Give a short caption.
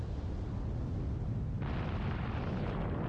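Wind from the paraglider's airflow buffeting the camera microphone.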